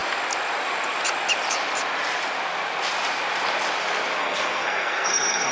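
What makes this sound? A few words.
ambience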